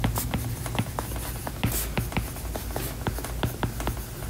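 A stylus tip tapping and clicking faintly on a tablet's glass screen while handwriting, in a string of irregular light taps.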